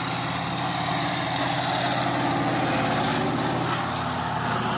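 T-72 tank's V12 diesel engine running steadily as the tank drives close by.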